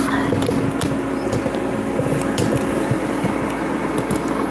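A battered Oreo frying in a small pot of hot shortening: the oil sizzles and crackles with irregular small pops, over a steady low hum.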